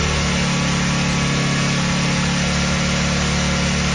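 Bajaj Avenger 220's single-cylinder four-stroke engine idling steadily, running again after its carburettor, gummed up with stale petrol, was taken off and cleaned a second time.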